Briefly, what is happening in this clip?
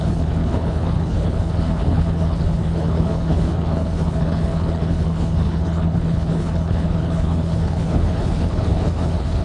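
Light aircraft's piston engine and propeller running steadily in cruise, a loud drone heard from inside the cabin. Its tone shifts slightly a few times.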